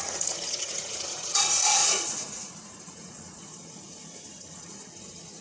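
Steel lid being put back on a steel pot of cooking tomatoes: a sharp metallic clink at the start and a ringing clank about one and a half seconds in, then only a faint steady hiss.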